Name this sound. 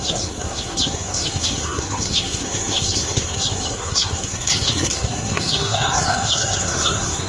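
chicken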